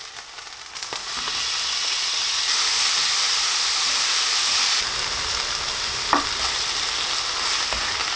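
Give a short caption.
Chopped kimchi and onion sizzling as they fry in a nonstick pan, stirred so the utensil scrapes and taps against the pan.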